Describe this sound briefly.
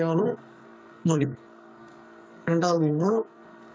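A person speaking in short phrases with pauses between them, over a steady electrical hum that carries on through the gaps.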